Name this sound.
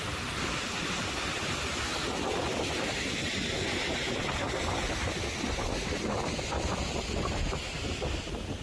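waterfall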